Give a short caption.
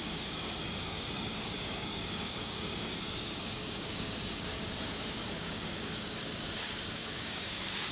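Steady rush and hiss of a high-pressure water jet from a fire engine's roof-mounted water-and-foam monitor, over the continuous drone of the MAN TGM 18.340 fire engine's diesel running its fire pump.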